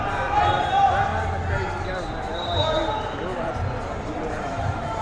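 Indistinct voices of coaches and spectators calling out in a large, echoing hall, with repeated dull thuds underneath.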